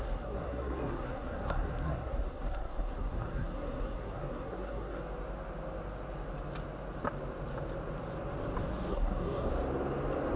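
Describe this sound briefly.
Car driving along village streets, heard from inside the car.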